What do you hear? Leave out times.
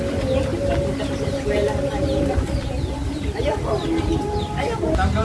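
Racing pigeons cooing at the loft, low wavering coos overlapping steadily, with the short high chirps of small birds above them.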